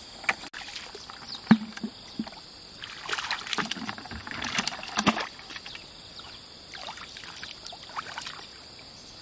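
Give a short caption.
Shallow pond water splashing and sloshing in irregular bursts as a person wades and works a bamboo-poled fishing net through it. A steady high insect drone runs behind it.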